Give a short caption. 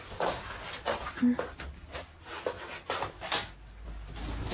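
Belongings being handled on wire closet shelves: a handbag's zipper pulled, with rustling, rubbing and light knocks as things are picked up and set down, in short bursts with pauses between.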